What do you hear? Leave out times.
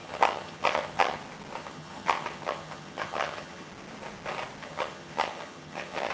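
A DIY Type C-II 3x3 speedcube being turned fast by hand: quick, irregular plastic clicks and clacks as the layers snap round, in flurries with brief pauses between.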